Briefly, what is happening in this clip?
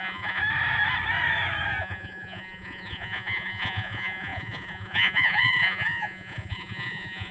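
Many gamecocks crowing at once, their calls overlapping, with a few crows standing out louder.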